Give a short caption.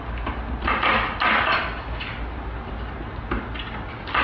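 A faint trickle and drip of water from a tap.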